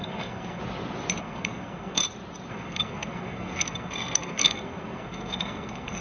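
Small glass beaker with an iron nail in it being picked up and tilted: a few faint, light clinks and taps of glass and metal, scattered over several seconds.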